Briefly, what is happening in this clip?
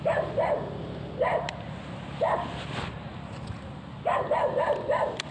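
A dog barking repeatedly, in short single barks and quick runs of two or three, each bark dropping in pitch.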